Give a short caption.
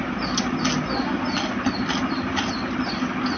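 Eating by hand from a steel plate: soft chewing and mouth clicks with fingers working rice, over a steady low hum.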